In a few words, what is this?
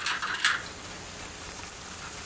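sewing clips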